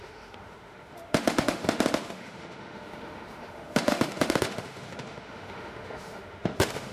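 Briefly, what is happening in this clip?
Aerial firework shells bursting in a display.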